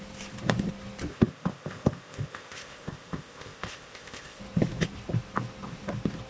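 Silicone spatula folding thick batter in a glass bowl: faint, irregular soft knocks and scrapes against the glass, a few every second, over a steady faint hum.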